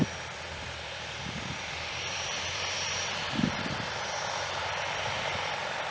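Cessna 172R Skyhawk's four-cylinder Lycoming engine and propeller running at taxi power: a steady low hum with a propeller hiss that swells about halfway through. A few low thumps come near the start and again about three seconds in.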